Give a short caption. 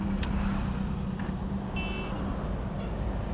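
Steady road traffic and riding noise along a highway: vehicle engine hum, tyre and wind noise.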